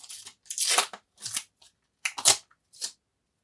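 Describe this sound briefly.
Foil wrapper of a Topps Star Wars Holocron trading-card pack being torn open by hand.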